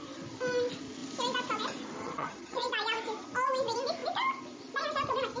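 People talking, with the words not made out, over faint steady kitchen background noise.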